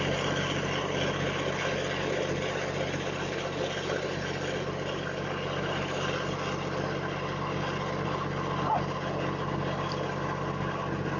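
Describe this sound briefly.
An engine running steadily, a low even hum.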